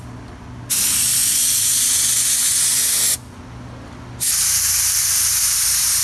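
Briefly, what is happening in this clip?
Compressed-air paint spray gun hissing steadily as it lays red paint on car body panels.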